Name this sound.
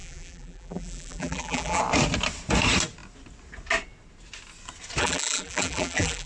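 handling clatter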